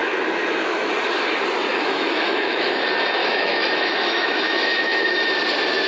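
McDonnell Douglas MD-11 freighter's three jet engines on final approach with the landing gear down: a steady roar with a faint high whine that falls slightly in pitch near the end, growing a little louder as the aircraft nears.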